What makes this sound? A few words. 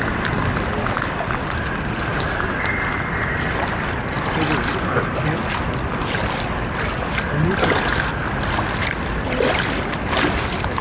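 kayak paddle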